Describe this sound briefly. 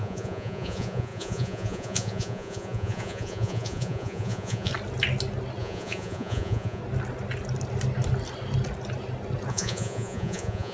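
Hands rubbing butter into the skin of a raw whole chicken: wet squelching and light slapping, short sharp smacks scattered throughout. A steady low hum runs underneath.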